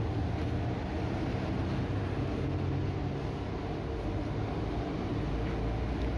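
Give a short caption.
Steady, loud mechanical rumble with a few held low tones, like a motor or machine running nearby.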